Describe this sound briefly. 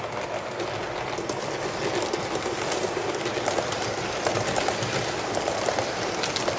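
Model push-pull train of silver-grey coaches and a red diesel locomotive rolling along the layout track: a steady rumble of wheels and motor that grows louder.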